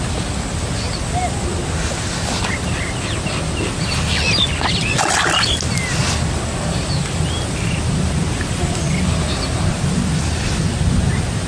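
Outdoor countryside ambience: scattered short bird chirps over a low, steady rumble of wind. About five seconds in comes one brief, loud burst of noise.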